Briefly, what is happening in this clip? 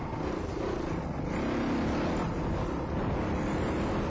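Dirt bike engine running hard, heard close from the rider's helmet. Its pitch climbs and drops as the throttle is worked.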